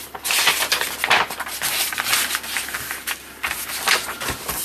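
Sheets of paper rustling and sliding as a stack is leafed through and handled, with a sharper crackle a little over a second in.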